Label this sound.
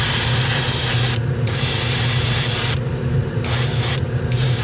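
airbrush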